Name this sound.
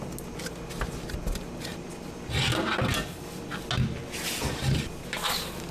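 running water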